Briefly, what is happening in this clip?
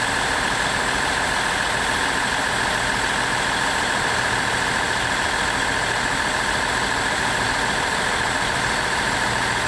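Virgin Voyager diesel-electric train's underfloor diesel engines running, a steady drone with a constant high whine.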